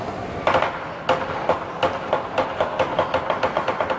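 Chinese lion dance drum and cymbals: a crash about half a second in, another just after a second, then beats that come faster and faster, reaching about five a second near the end, over a steady ringing tone.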